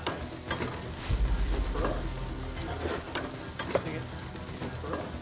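Food sizzling as it fries in a pan, with utensils clinking and knocking against metal pans and bowls a few times.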